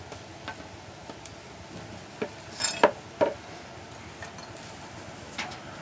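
A few sharp wooden knocks and clicks as a peeled cinnamon branch is set down and the sack cloth beneath is handled. The two loudest knocks come close together about three to three and a half seconds in, with lighter ticks scattered before and after.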